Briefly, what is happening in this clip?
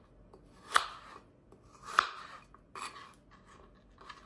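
Chef's knife slicing a raw carrot into sticks on a plastic cutting board.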